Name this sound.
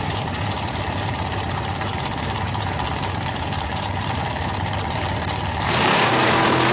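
dragster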